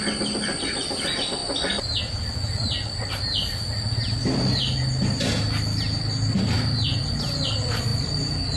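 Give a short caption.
Outdoor ambience: a steady high insect drone.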